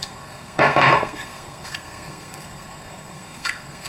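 Husky folding hex-key set set down on a wooden tabletop with a clatter of metal and plastic about a second in, followed by a couple of faint clicks near the end.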